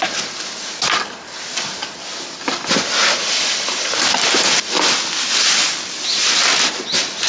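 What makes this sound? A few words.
plastic packaging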